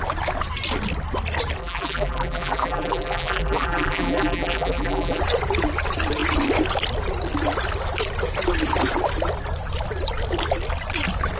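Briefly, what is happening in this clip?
Kayak paddle strokes: the blades dipping in and water trickling and dripping off them in an uneven rhythm.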